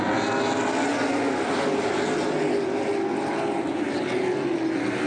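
A pack of ASA late model stock cars racing past, their V8 engines making a loud, continuous drone whose pitch wavers as the cars go by.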